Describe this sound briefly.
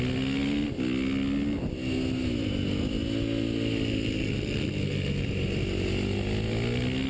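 KTM supermoto motorcycle engine under hard riding, its pitch climbing repeatedly as it accelerates through the gears and dropping on the shifts and braking into corners.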